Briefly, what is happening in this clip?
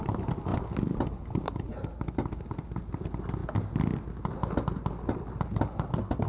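Tall grass and weeds rustling against the player's gear, with scattered sharp clicks and pops.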